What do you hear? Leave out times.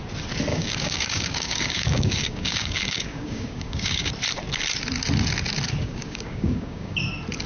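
Plastic 3x3 speed cube being turned by hand: quick bursts of clicking, rattling layer turns separated by short pauses.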